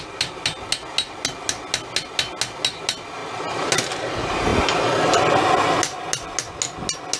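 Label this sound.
hammer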